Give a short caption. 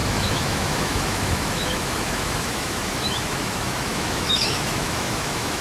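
Steady outdoor noise with birds chirping now and then.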